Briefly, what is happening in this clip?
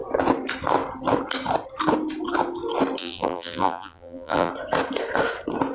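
Chewing and wet mouth sounds of a person eating rice and soup by hand, with many small clicks and squishes as her fingers mix the rice on a steel plate.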